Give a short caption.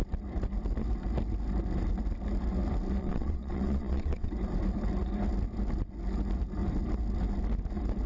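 Steady, loud low rumble of wind buffeting and trail vibration on the microphone of an action camera carried on a mountain bike, which is rolling along a dirt forest trail.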